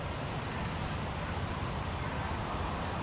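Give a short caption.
Steady low rumble of an approaching GE P42DC diesel locomotive, still far off down the track.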